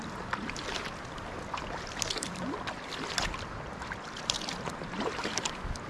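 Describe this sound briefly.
Kayak paddle strokes in calm lake water: the blades dip and pull with short regular splashes and drips, over a steady wash of water along the sea kayak's hull. A few low thumps come through.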